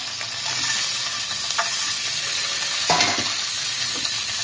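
Hot oil and spice paste sizzling steadily in a frying pan as whole boiled eggs are dropped in, with a few short knocks as they go in.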